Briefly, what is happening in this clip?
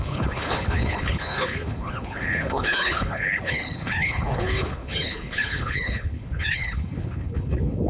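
Canada geese honking.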